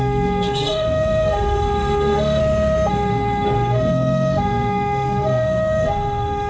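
Railway level-crossing warning alarm sounding as the barrier comes down: two tones alternating steadily, each held for under a second, over the low rumble of waiting road vehicles' engines.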